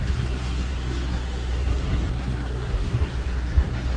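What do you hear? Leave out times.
Heavy earthmoving machinery's diesel engine running steadily with a deep, even hum.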